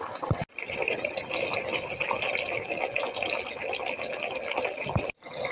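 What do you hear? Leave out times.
Curry sauce of fish and potatoes bubbling and sputtering in a frying pan.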